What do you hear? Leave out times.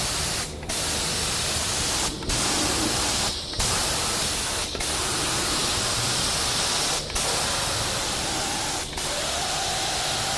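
Paint spray gun spraying a coat of primer filler.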